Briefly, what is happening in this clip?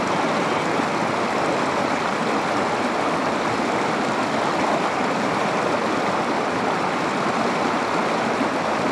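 River water rushing steadily over a rocky bed.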